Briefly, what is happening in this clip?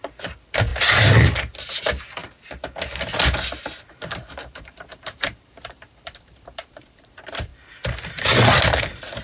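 Sliding paper trimmer cutting card stock.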